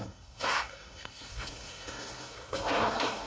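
Uncapping fork scraping wax cappings off a honey frame propped in a plastic tub. There is a single scrape about half a second in, then a quick run of louder scrapes and knocks near the end.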